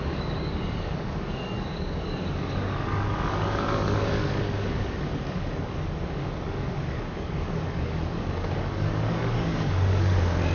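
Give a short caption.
City road traffic at an intersection: buses, cars and motor scooters running with a steady engine hum.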